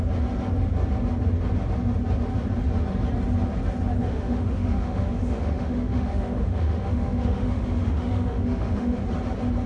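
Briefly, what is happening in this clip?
Steam rack locomotive of the Snowdon Mountain Railway pushing its carriage uphill, heard from inside the carriage: a loud, steady rumble with droning tones running through it.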